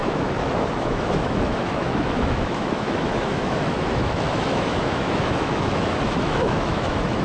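Rushing whitewater of a river rapid, a steady churning rush heard from aboard an inflatable packraft running through it.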